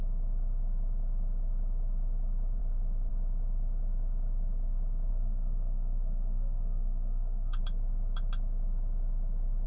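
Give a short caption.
Semi truck's diesel engine idling steadily, heard from inside the cab as a constant low drone.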